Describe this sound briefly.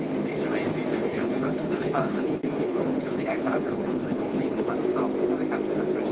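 Cabin noise of a Dash 8-300 on the ground after touchdown: its twin Pratt & Whitney Canada PW123-series turboprops and propellers give a steady drone with a layered hum as the aircraft rolls out and taxis.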